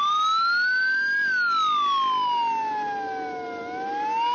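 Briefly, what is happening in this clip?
Fire engine siren on wail.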